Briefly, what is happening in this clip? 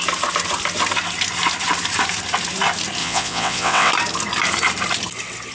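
Water splashing and trickling, with scattered clicks and knocks, as in hands washing something in a basin or sink.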